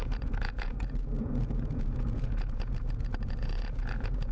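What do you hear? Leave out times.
Mountain bike riding a dirt trail, heard on a camera carried on the bike or rider: a loud, steady low rumble of wind and tyre noise on the microphone, with many small clicks and rattles from gravel and the bike.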